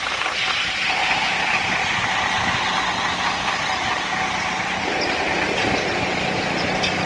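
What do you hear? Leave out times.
A steady low machine hum with a fainter higher tone in it, over a wash of outdoor background noise, slowly growing a little louder.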